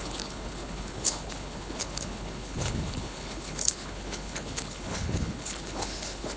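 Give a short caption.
Close-miked chewing of fried rice and corned beef eaten by hand, with irregular wet mouth clicks and smacks throughout.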